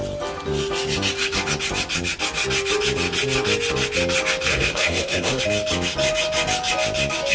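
Sandpaper rubbed quickly back and forth around the metal shaft of a ratcheting screwdriver, a fast scratching rhythm of several strokes a second. It opens with one sharp knock.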